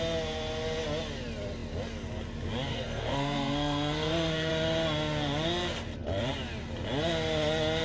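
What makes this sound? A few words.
chainsaw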